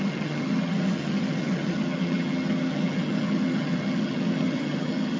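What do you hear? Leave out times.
Diesel engines of a tipper lorry and an asphalt paver running steadily, a constant pitched drone, while the lorry's body is raised hydraulically to tip asphalt into the paver's hopper. A couple of faint clicks sound over it.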